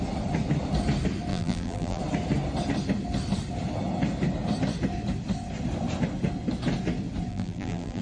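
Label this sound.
train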